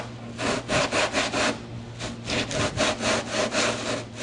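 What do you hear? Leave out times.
A long serrated blade, worked by hand, saws through cured rigid polyurethane foam on a fiberglass engine cowl in rapid back-and-forth strokes, trimming the foam down to shape. The strokes stop briefly a few times.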